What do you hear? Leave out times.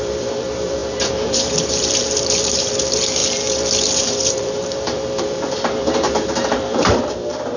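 Top-loading washing machine running with its load turning in the tub: a steady motor hum with a held tone and the sound of water.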